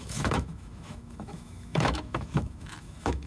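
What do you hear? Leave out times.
A car's plastic headlight unit being worked on with a screwdriver and pulled at by hand: irregular clicks, knocks and plastic rattles, with a handful of sharper knocks.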